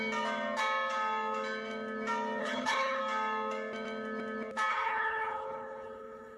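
Several church bells rung together in quick, irregular strikes. The last strike, about four and a half seconds in, is left to ring and fade, and the ringing cuts off just before the end.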